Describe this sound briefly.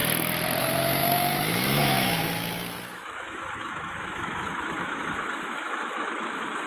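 Massey Ferguson 241 DI tractor's diesel engine running as the tractor drives.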